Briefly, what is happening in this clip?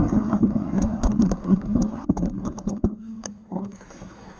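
Mountain bike riding fast down a forest dirt trail, heard through a camera mounted on the handlebars: a steady rumble of tyres and wind, with the bike rattling and knocking over the rough ground.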